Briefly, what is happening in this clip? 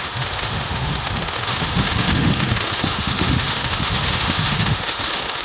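Zeus Orion Fountain firework burning with a continuous hiss and crackle of sparks, which starts abruptly as it catches.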